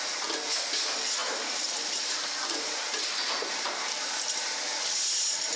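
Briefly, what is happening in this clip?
Riveting machine at work on stainless steel pot lids: a machine hum that comes and goes under constant clinking and clattering of stainless metal parts.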